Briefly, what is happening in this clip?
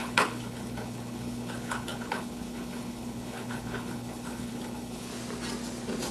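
Light clicks and taps of a small plastic stepper motor being fitted onto an instrument-cluster circuit board, its pins pushed into their holes.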